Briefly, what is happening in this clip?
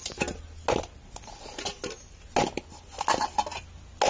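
A stiff dough being kneaded and pressed by hand in a large aluminium bowl.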